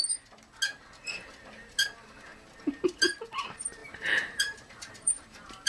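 A pet rat hopping in her exercise wheel. The wheel clacks and knocks in irregular sharp taps, about one or two a second, some with a brief high ringing.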